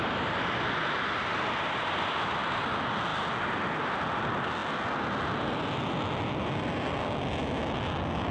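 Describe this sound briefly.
Eurofighter Typhoon's twin Eurojet EJ200 turbofans at takeoff power with afterburners lit, as the jet runs down the runway and climbs away. A loud, continuous jet noise.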